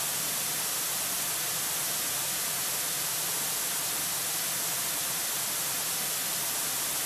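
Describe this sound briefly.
Steady, unchanging hiss of static from the eagle cam's live audio feed, brightest in the high range, with nothing else heard.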